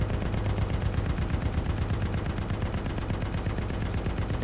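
Rapid, unbroken machine-gun fire starting abruptly, over a low steady engine drone from the propeller planes.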